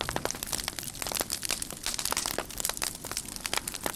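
Campfire crackling quietly, with many small irregular pops and snaps.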